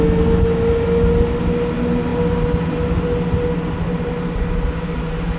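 Diesel passenger train pulling out of the station, a steady engine note rising slowly in pitch as it gathers speed, over a low rumble.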